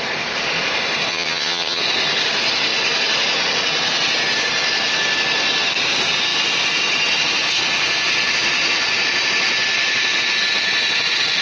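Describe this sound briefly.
Model train of covered hopper cars rolling along the layout track.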